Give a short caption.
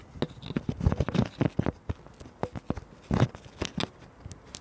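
Handling noise and footsteps close to the microphone.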